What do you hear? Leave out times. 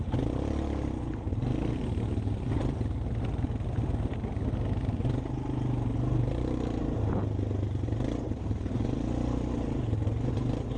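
ATV (quad bike) engine running as it is ridden along a rough dirt trail, heard close from the rider's seat, its note rising and falling with the throttle.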